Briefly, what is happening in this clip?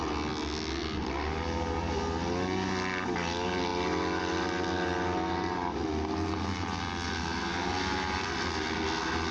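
Engines of several fol'car buggies racing on a dirt autocross track, their notes overlapping and rising and falling as they accelerate and back off through the bends.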